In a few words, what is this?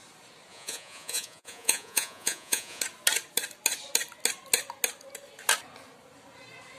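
spoon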